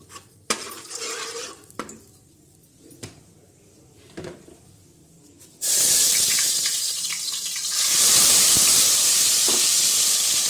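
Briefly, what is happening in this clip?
Whole spices and bay leaves crackling lightly in hot oil in an aluminium pot, with a few clinks against the pot.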